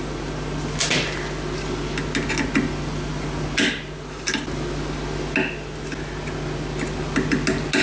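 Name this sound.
metal clinks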